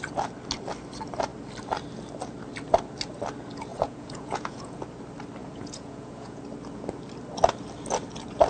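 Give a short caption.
Close-miked chewing of seafood.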